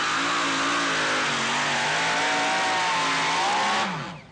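Supercharged engine of a two-wheel-drive pulling truck running at full throttle under the load of the pulling sled, its pitch wavering up and down. About four seconds in it is shut off and the pitch falls away as it winds down.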